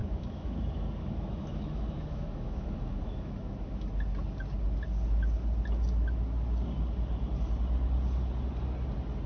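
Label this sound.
road traffic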